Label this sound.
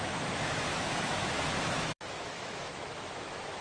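stream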